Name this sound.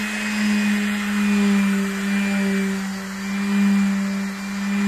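orbital sander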